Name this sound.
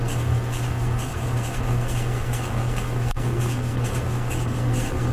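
hum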